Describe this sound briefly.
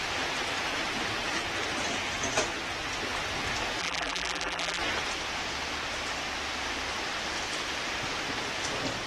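Heavy thunderstorm rain falling steadily, with a few close drops ticking sharply now and then.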